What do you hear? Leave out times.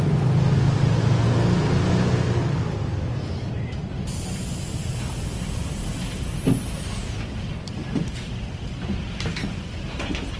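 Coach engine and road noise heard from inside the bus: a steady low drone.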